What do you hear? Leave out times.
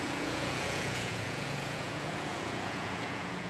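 Steady hiss of tempe chips deep-frying in oil in a large wok, with a low hum underneath.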